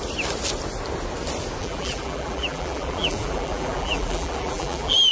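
Golden eagle chicks begging while being fed: thin, high calls that slur downward, repeated every half second or so. About five seconds in comes one louder, longer call.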